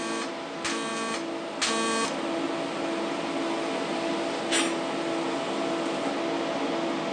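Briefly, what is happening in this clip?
TIG welder tack-welding a stainless steel wire grill.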